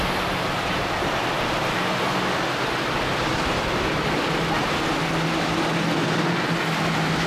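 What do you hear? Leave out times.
Wind buffeting the microphone over surf in the inlet.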